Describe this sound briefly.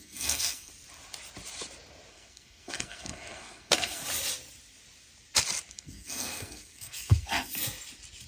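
Soft, intermittent rustling and handling noises as potato halves are pressed onto the inner wall of a clay tandoor oven.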